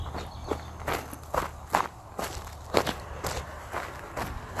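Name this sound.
footsteps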